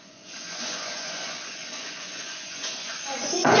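Aerosol whipped-cream can spraying cream onto a drink: one steady hiss lasting about three seconds, starting about half a second in.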